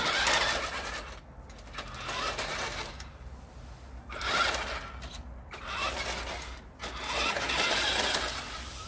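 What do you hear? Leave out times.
Land Rover Defender-style RC crawler's small electric motor and gearbox whining in short stop-start bursts as it is driven, with its tyres on brick paving.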